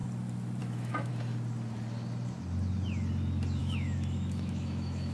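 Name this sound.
machine hum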